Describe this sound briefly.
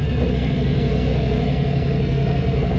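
Motorcycle engine running steadily while riding, with wind and road noise picked up by a camera mounted on the bike.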